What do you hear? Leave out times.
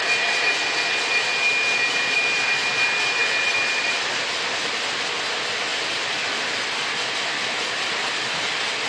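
Lionel O gauge model trains running on three-rail tubular track: a steady rolling rumble of wheels on metal rail.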